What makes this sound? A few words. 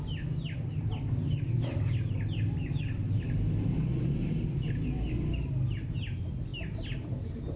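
chick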